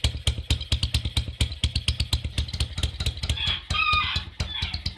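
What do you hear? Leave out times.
Honda Mega Pro single-cylinder four-stroke motorcycle engine running through a modified aftermarket exhaust (knalpot): it idles with even, steady exhaust pulses.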